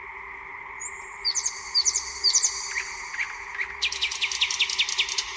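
Nightingale singing: a held high whistle and a few sharp downward-swept notes, then a fast rattling run of about ten descending notes near the end, over a steady faint hum.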